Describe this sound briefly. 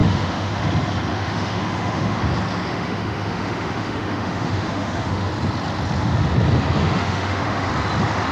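A competition trial truck's engine running steadily in the distance.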